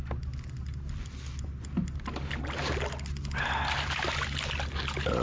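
A hooked sheepshead splashing at the water's surface beside a kayak as it is brought to a landing net, with water sloshing and a loud splash about five seconds in. Scattered clicks and knocks of gear on the kayak come earlier, over a steady low rumble.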